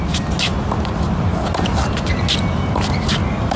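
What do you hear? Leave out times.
Tennis balls struck by racquets and bouncing on a hard court during a baseline rally.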